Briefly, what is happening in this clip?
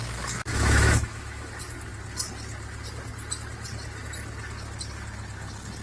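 YuMZ tractor's diesel engine running steadily while the tractor drives along, heard from inside the cab as a constant low drone.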